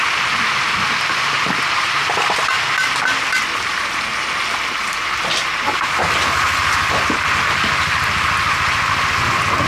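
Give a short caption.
Pieces of stingray sizzling as they fry in oil in a large wok, a steady hiss throughout.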